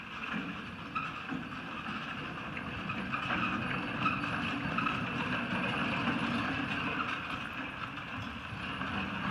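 Horse trotting in harness, pulling a four-wheeled marathon carriage over arena sand: a steady rolling noise from the carriage, with hoofbeats on the soft footing.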